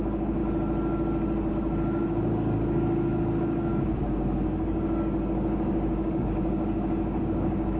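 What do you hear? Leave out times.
Inboard-outboard boat engine running at a steady idle while fogging oil is dribbled into its carburetor for winter storage.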